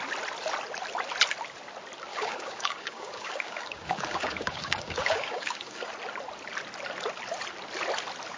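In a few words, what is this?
water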